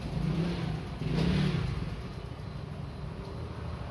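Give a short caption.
Motor vehicle traffic.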